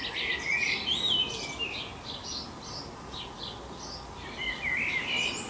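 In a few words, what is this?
bird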